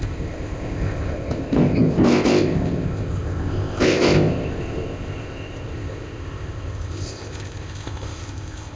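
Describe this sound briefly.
Wind buffeting the microphone at the shore: a steady low rumble.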